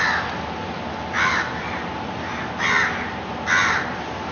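Crow cawing four times, short harsh calls roughly a second apart, over a steady low background hum.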